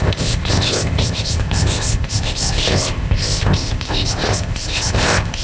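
Chalk writing on a blackboard: a faint run of short scratching strokes.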